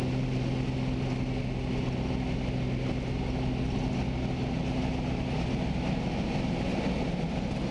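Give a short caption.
Piston engine of a single-engine high-wing light aircraft, heard from inside the cabin, running at takeoff power as the plane rolls down a grass strip and climbs out.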